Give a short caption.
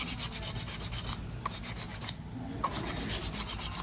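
A hand nail file scraping back and forth across long artificial nails, in a series of rasping strokes with short pauses between them.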